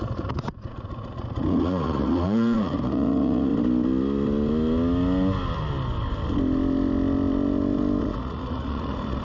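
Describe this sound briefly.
Dirt bike engine running under way on a dirt trail, its pitch rising and falling again and again as the throttle is worked through the gears.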